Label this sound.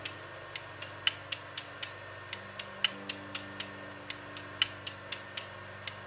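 relay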